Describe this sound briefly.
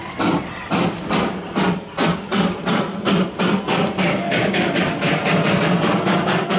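Darjeeling Himalayan Railway B-class coal-fired steam locomotive pulling away.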